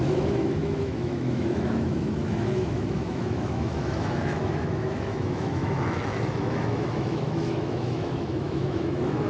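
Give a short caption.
Engines of a field of wingless open-wheel dirt-track race cars running as the pack circles the oval.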